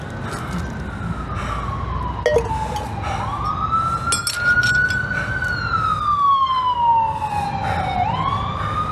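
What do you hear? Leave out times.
Emergency vehicle siren wailing.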